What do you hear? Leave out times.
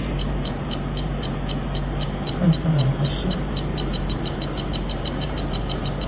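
Woodpecker Endo Radar's built-in apex locator beeping as the file advances down the root canal.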